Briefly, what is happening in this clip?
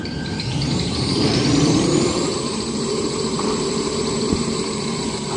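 Embossing and glue-laminating toilet-tissue and kitchen-towel rewinding machine running.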